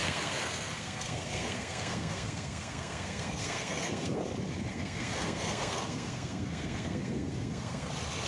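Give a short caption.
Small waves breaking and washing up a coarse-sand beach.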